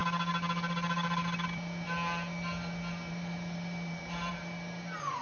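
Tormach 1100MX CNC mill's spindle running with an end mill cutting aluminium under flood coolant: a steady hum with a pulsing whine above it. About five seconds in, the spindle winds down with a falling pitch and the cutting noise stops.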